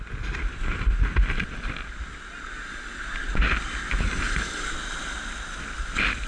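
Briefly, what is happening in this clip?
Wind rumbling on the microphone over surf breaking against rocks. Several knocks and bumps from the camera being handled come through.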